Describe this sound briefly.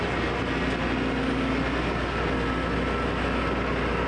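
Heavy diesel engine of a John Deere X9 combine running steadily at idle.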